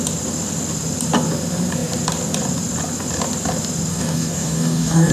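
Steady low hum and hiss of room noise, with a few faint scattered clicks.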